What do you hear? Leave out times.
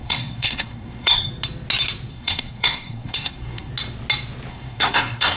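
A fork mashing and stirring egg yolks and pesto in a bowl, its tines clicking and scraping against the bowl in quick, irregular taps.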